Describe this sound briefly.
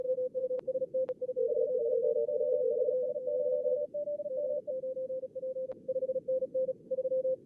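Simulated contest Morse code (CW) from a logging program's practice mode: fast on-off code tones around 500–600 Hz over a faint hiss of band noise, at times two stations sending at once at slightly different pitches. A few sharp clicks cut across the code.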